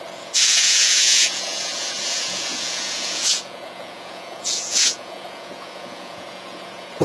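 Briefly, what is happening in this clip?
Compressed air from a hand-held blow nozzle hissing in bursts while it is worked between a plaster casting and its mold to break them apart, over a steady motor hum.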